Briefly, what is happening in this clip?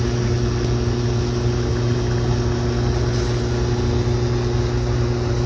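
Steady electric motor hum of a running kitchen appliance, a low mains drone with an even rushing noise over it.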